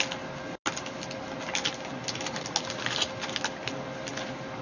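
Soft, scattered clicks and taps of trading cards and plastic sleeves being handled and shuffled on a desk, over a faint steady hum.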